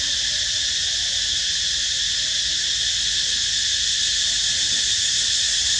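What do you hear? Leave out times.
Steady, unbroken insect chorus, a high-pitched drone in several layers.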